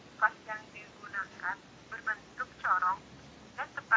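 A woman's voice narrating, thin and tinny, like speech heard over a telephone.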